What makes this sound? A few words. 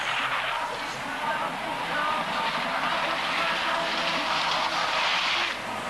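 skis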